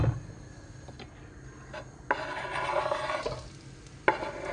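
Chopped onions going from a wooden cutting board into hot oil in a wok and sizzling, in two spells that each start suddenly, the second about four seconds in. A single knock sounds just after the start.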